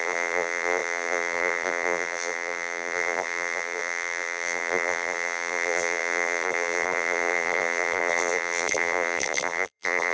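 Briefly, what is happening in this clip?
Steady crackly rush of wind and sea noise on the deck of a sailing ship.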